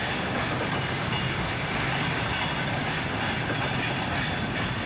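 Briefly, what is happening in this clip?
Russian passenger coaches of a departing train rolling steadily past close by, their wheels clattering over the rail joints and points.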